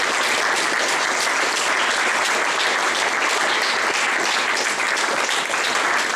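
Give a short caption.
An audience applauding, steady and loud.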